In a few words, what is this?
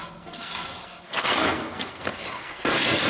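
sheet metal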